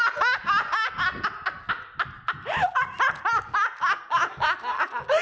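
Excited, high-pitched laughter and shrieking in quick bursts several times a second, the reaction to a team's win being announced.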